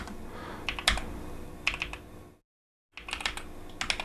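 Typing on a computer keyboard: quick runs of keystroke clicks, with a break of about half a second midway.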